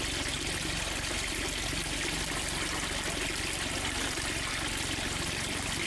Flowing Well on Trails End, Potholes Wildlife Refuge Area, Marion, IN, USA - Flowing Well at Trails End, Miami State Recreation Area
Sounds heard at the flowing Well at Trail's End, Miami State Recreation Area. The spring, fisherman talking, a speedboat, and cicadas. Recorded using a Zoom H1n recorder. Part of an Indiana Arts in the Parks Soundscape workshop sponsored by the Indiana Arts Commission and the Indiana Department of Natural Resources.
Indiana, United States of America